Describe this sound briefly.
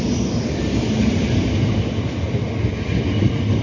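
Southern Class 455 electric multiple unit pulling out past the platform: steady rumble of its wheels on the rails, with a few sharp clicks from the rail joints.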